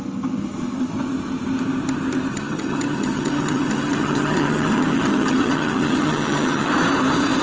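JetCat P200SX model jet turbine starting and spooling up, its rushing noise building steadily louder with a thin rising whine. A run of faint ticks comes about two seconds in.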